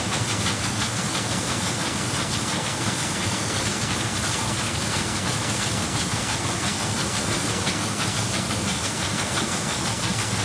FACTORY machines spray with workers - drone
Here is an ambient sound recorded in a tanning factory next to a spraying machine
ambient, noise, soundscape, spray, atmo, general-noise, drone